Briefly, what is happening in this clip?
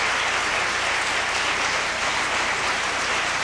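Concert audience applauding after a piano recital.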